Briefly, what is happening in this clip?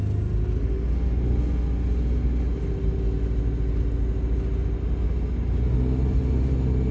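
Diesel engine and drivetrain of the single-deck bus SEN52 heard from inside the passenger saloon while it drives: a heavy low rumble whose note shifts as the bus accelerates and eases off, with a faint high whine that rises and falls several times.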